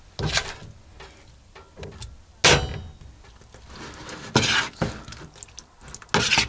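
A metal spoon knocking and clinking against a bowl while raw steak chunks are stirred into a marinade, about seven separate knocks. The loudest comes about two and a half seconds in and rings briefly.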